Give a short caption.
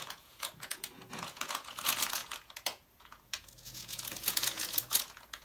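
Thin plastic LEGO polybag crinkling in repeated bursts of crackle as hands handle and tear it open.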